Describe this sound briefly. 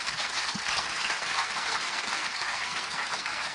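Audience applauding.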